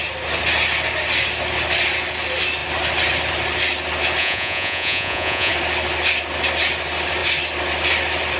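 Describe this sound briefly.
Sawmill at work on a large mahogany log: a steady low engine drone under a constant rushing noise and a running string of sharp ticks.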